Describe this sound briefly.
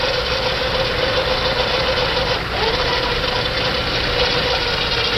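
HPB5000 winch motor whining steadily as it hauls a roughly three-ton pickup on its cable, its pitch sagging slowly under the load. A vehicle engine idles underneath.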